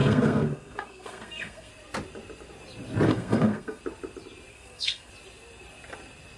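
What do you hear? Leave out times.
Plastic parts of a portable travel toilet being handled: several knocks and clattering bumps.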